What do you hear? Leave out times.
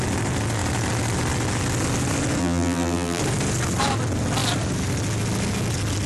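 Off-road side-by-side UTV engines running loud and steady at close range.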